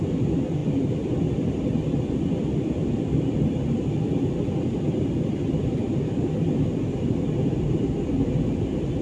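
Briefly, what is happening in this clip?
Steady, deep rumble of a jet airliner in flight, heard from inside the passenger cabin: engine and airflow noise, unchanging throughout.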